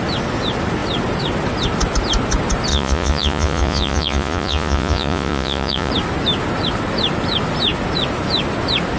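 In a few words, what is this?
chick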